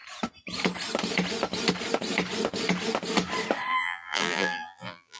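A chicken calling, in what sounds like a rooster's crow, pulsing and lasting about three seconds, followed by a single sharp click.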